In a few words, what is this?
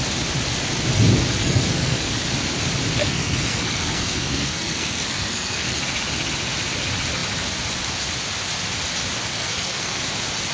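thunder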